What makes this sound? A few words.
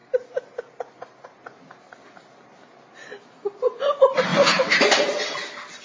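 laughter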